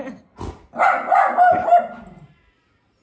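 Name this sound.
dog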